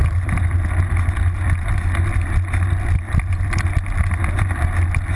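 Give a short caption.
Mountain bike riding over a dirt trail, heard through a camera clamped to the seatpost: a steady wind and rolling rumble with scattered sharp knocks and rattles from bumps in the trail.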